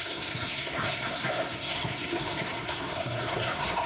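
Toilet flushing with its water supply shut off: a steady rush of water as the tank empties into the bowl and does not refill.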